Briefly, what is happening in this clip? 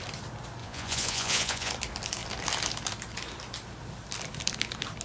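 Clear plastic wrapping crinkling as a bagged figure piece is lifted out of its styrofoam packaging tray and handled.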